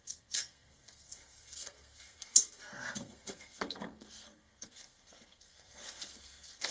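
Masking tape being pulled off its roll and torn, with paper rustling and small sharp clicks as hands handle a paper strip on a cardboard model-rocket body tube; the loudest click comes nearly two and a half seconds in.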